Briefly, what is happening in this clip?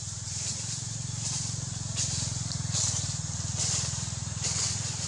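A steady low engine-like drone, with a high hiss above it and a few short faint crackles.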